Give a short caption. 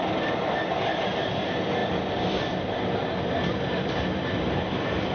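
A GB Railfreight Class 66 diesel locomotive.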